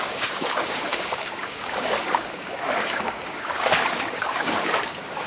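Irregular footsteps and splashing over wet stones in a shallow rocky river, over the steady rush of the river.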